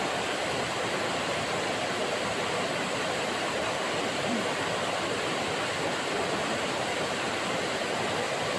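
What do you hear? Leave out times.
Waterfall pouring over a rock face into a pool: a steady, even rush of falling water.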